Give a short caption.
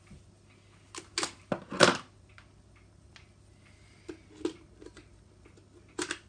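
Handling of a plastic phone charger plug and cable: scattered clicks and taps as the adapter and cord are unwrapped and plugged in.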